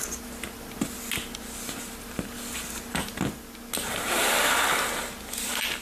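Small glass jars with cork stoppers being handled on a tabletop: a string of light clinks and knocks as they are set down and shifted, followed about halfway through by a brushing rustle of an arm sliding across the table, then a couple more clicks.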